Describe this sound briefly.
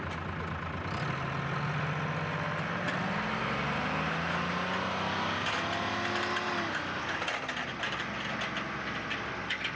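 Aircraft tow tractor's engine running.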